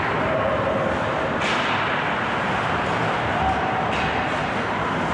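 Ice hockey rink ambience during play: a steady wash of arena noise with faint distant voices, and two short sharp sounds on the ice about one and a half and three and a half seconds in.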